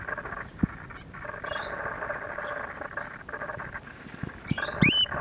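Cockatiels and other aviary birds chattering in a steady din, with one loud rising whistle about four and a half seconds in. A few low knocks, mostly near the end.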